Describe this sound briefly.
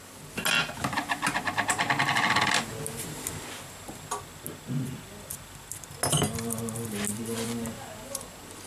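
Kapton tape being pulled off its roll.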